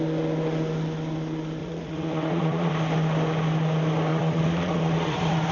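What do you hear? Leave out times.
Piasecki X-49A SpeedHawk twin-engined compound helicopter in flight: its rotor and ducted tail propeller give a steady hum of unchanging pitch.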